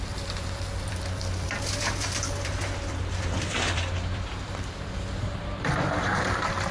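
Komatsu PC200 hydraulic excavator's diesel engine running steadily while its bucket works: a short rush of soil pouring into the dump truck's bed about three and a half seconds in, then a louder, longer scrape of soil and stones as the bucket digs into the pile near the end.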